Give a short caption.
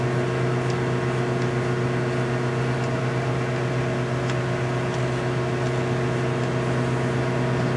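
Microwave oven running with a steady low hum. A few faint clicks and ticks sound over it.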